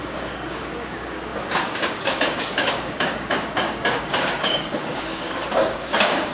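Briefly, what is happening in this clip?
Hitachi hydraulic excavator's diesel engine running steadily while its bucket breaks up a concrete building.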